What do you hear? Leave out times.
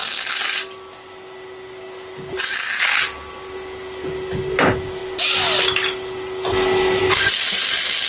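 MIG welder tack-welding a steel bar handle onto a steel door frame.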